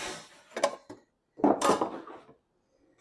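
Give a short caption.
Timber batten knocking and scraping on a sheet of lead on a wooden workbench as the lead's last edge is bent up over it. A few dull knocks with sliding rubs between.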